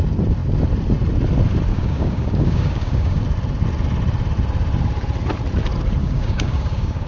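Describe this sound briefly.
Wind buffeting the microphone: a loud, low, unsteady rumble.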